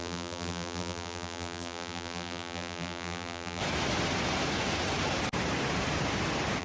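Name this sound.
waterfall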